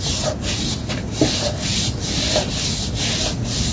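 Hands rubbing and pressing down on paper card layers, a series of faint soft rubbing strokes about two a second, smoothing the glued layers so they stick.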